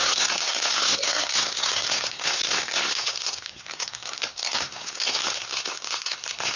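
Packaging crinkling and rustling as a diamond painting kit is handled and unwrapped, with irregular crackles.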